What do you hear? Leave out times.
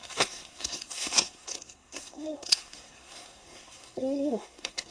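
Hands scraping and scratching in dry, crumbly soil and dry twigs, digging out a root tuber. The scratching and rustling come in irregular bursts, with sharp clicks of dirt and sticks.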